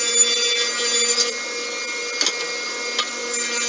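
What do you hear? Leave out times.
Table saw running steadily while cutting rabbets into the edges of 3/4-inch maple plywood panels, in about eight short passes. Each pass is a burst of blade-in-wood cutting noise over the motor's hum.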